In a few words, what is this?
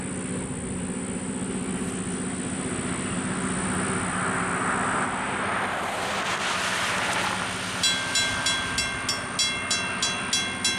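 crossing bell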